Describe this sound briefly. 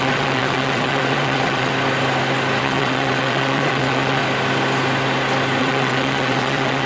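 Mobile crane engine running at a steady speed during a heavy lift: a constant low drone with several steady tones above it.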